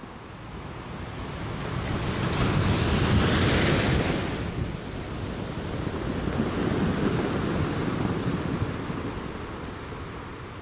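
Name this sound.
ocean waves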